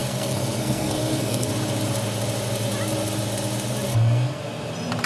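A motor running with a steady low hum. About four seconds in the sound changes abruptly, and a few light metallic clinks follow near the end.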